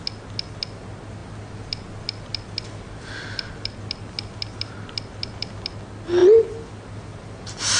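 Smartphone keyboard key clicks in quick runs of taps as a message is typed, then a short, loud sliding blip about six and a half seconds in, followed by two breathy exhales.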